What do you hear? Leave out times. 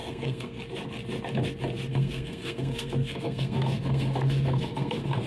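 Hand screwdriver turning a screw into a steel electrical box cover: an irregular run of small scraping clicks as the screw threads in.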